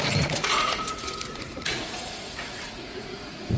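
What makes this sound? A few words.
soda fountain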